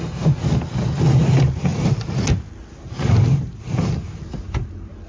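Wooden tambour roll top of a reproduction oak roll-top desk being rolled in its tracks: an uneven wooden rattling rub with a sharp knock about two seconds in, dying down near the end.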